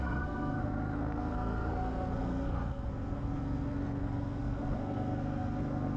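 Harley-Davidson Dyna's V-twin engine running while the bike is ridden, heard through a Bassani Road Rage 3 exhaust, with long steady held tones laid over it.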